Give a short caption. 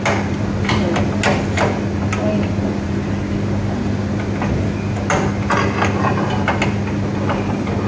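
Irregular metallic clinks and taps of a wrench working on the steel bolts of an electric motor's mounting flange, over a steady low hum.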